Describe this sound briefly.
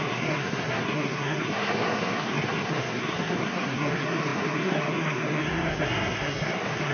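Shredder-type livestock fodder chopper running steadily while it cuts green fodder.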